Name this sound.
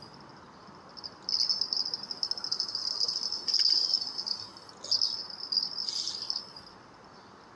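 insect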